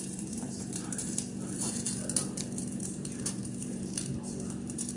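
Pot of water heating on a glowing radiant electric burner: faint, irregular crackling and ticking as it comes toward a simmer, over a steady low hum, with a couple of sharper clicks in the middle.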